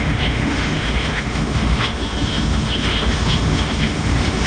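Insects chirping in short, repeated calls, with a high steady whine and a steady low rumble underneath.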